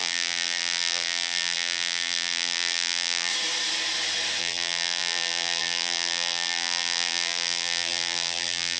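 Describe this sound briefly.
Large sawmill band saw running and cutting through a log.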